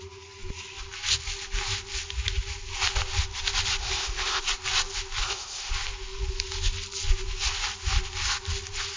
dry rub
Rubbing a mostly dry dishcloth back and forth.
cloth, dishrag, dry, fabric, friction, grind, rag, rub, rubbing